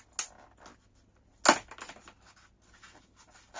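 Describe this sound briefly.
Thin plastic sushi packaging handled and opened: an irregular run of sharp crackles and clicks.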